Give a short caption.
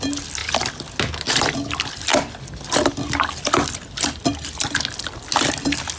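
Clear purple slime squished and kneaded by hand, a dense run of small wet clicks and pops.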